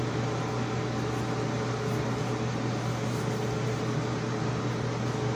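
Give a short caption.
Steady mechanical hum of a running fan, with a low drone and an even whoosh that stay unchanged.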